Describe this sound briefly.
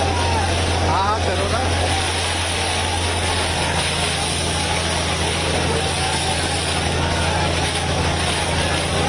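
Police water cannon spraying a crowd: a steady rushing hiss of the water jet over the continuous hum of the cannon truck's engine and pump, with many people shouting throughout.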